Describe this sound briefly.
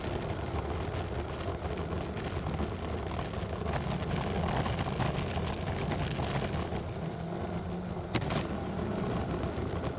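Wind rushing over the microphone and tyre noise on the road from a moving Unagi electric scooter, a steady rough noise, with a couple of brief knocks from bumps along the way.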